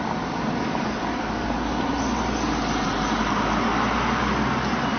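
Steady low rumble of vehicles, swelling slightly through the middle, with faint light ticking high up.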